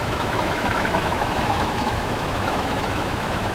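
Water poured steadily from a container into the inlet of a PVC first-flush rain diverter, making an even rushing splash. It is poured at a rate like a torrential downpour, filling the diverter chamber.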